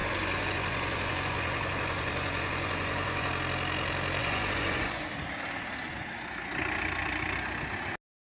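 Farmtrac diesel tractor engine running steadily while pulling a loaded trailer; its low note drops away about four and a half seconds in and picks up again about two seconds later. The sound cuts off abruptly near the end.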